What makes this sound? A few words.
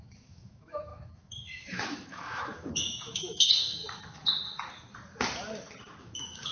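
table tennis ball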